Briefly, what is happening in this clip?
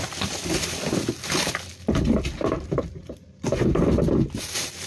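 Clear plastic packaging bags crinkling and rustling as electric fan parts are pulled out and unwrapped by hand, with a few dull thumps among the rustling.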